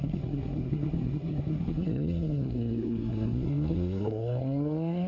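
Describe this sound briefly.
Sport motorcycle engine heard from the rider's seat.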